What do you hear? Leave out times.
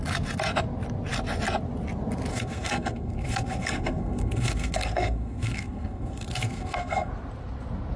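Chef's knife slicing a green sweet pepper on a plastic cutting board.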